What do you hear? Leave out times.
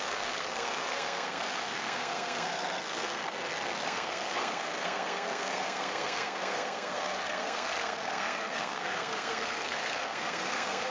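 Several demolition derby cars' engines revving hard at once in a pile-up, their pitches overlapping and rising and falling as they shove against each other.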